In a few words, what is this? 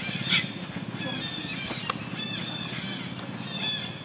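monkey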